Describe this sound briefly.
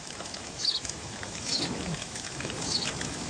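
Heavy rain and hail falling during a thunderstorm, a steady loud rush.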